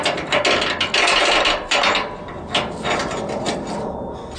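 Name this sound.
wrench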